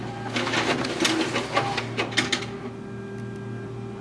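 Office multifunction copier's automatic document feeder pulling a page through to scan it for a fax: a quick run of clicks and clattering whirs for about two and a half seconds, then the machine settles into a steady hum.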